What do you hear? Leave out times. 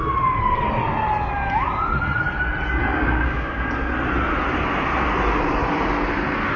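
Emergency-vehicle siren wailing.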